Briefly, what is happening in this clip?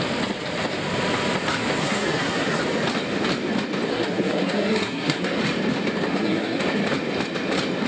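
Electric locomotive-hauled passenger train passing through a station: a steady rumble of wheels on rails with rapid clicking over rail joints and pointwork.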